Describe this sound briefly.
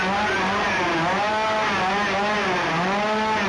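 A motor revving up and down over and over.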